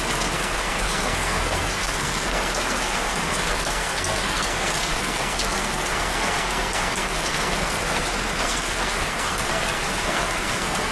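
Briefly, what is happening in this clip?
Steady rain falling: an even hiss with many close drops ticking sharply through it.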